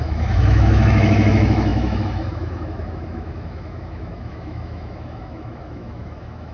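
A road vehicle passes nearby: engine and tyre noise swell to a peak about a second in, then fade away slowly.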